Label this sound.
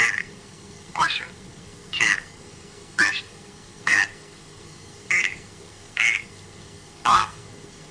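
countdown voice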